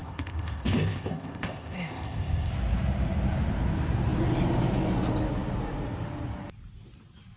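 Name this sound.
handling noise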